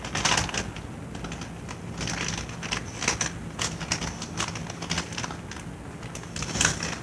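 Small plastic packets and a plastic mailer bag handled on a table: faint scattered ticks and rustles, then louder crinkling of the plastic bag near the end.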